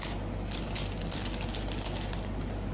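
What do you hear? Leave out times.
Handmade jewellery being handled: faint crinkling and scattered small clicks.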